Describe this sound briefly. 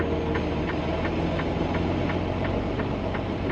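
Freightliner semi-truck's diesel engine running steadily at low revs.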